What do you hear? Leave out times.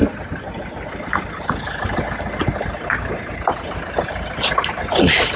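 Mahindra Scorpio SUV creeping toward the microphone on a rough dirt track: a faint low diesel engine rumble and tyre crunch on dirt.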